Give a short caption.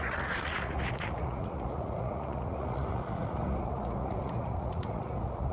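Dying campfire embers giving off sparse, faint crackles and ticks over a steady low outdoor background noise.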